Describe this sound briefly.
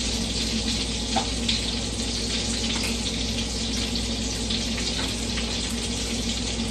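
Sausage sizzling steadily in a skillet, with a couple of light knife knocks on a cutting board.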